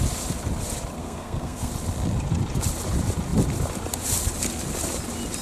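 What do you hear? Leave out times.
A farm tractor's engine running steadily as it creeps forward with a hay bale lifted high on its front loader.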